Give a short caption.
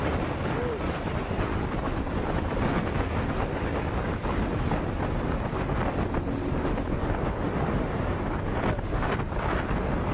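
Road noise of vehicles driving at speed, engines and tyres, with wind buffeting the microphone and a thin high whine.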